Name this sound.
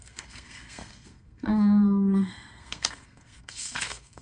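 paper page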